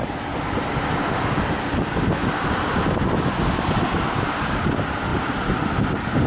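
Wind buffeting the camera microphone in irregular gusts over a steady hiss of distant jet engines from a taxiing Boeing 777.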